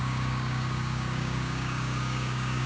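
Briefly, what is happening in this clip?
Pressure washer spraying: a loud hiss of the water jet over a steady engine hum.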